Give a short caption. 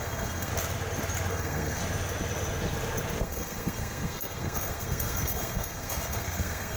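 Street ambience in a narrow lane of cycle rickshaws and motorcycles: background voices and passing traffic over a steady low rumble.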